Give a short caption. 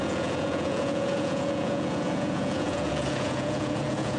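A 2006 New Flyer D40LFR transit bus, heard from inside the cabin: its Cummins ISM diesel engine and Voith automatic transmission drone steadily under way.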